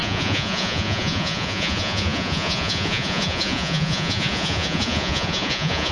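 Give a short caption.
Lely Welger D4006 round baler running on a tractor's PTO, its rollers and chains clattering steadily.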